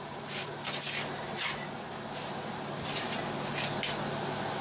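Saucepan of water just off the boil with noodle nests in it: a steady hiss with short sizzling spits every second or so, over a low steady hum.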